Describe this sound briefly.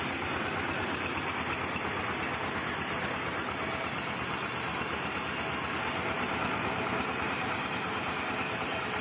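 Engine-driven band sawmill running steadily as its blade cuts lengthwise through a teak log.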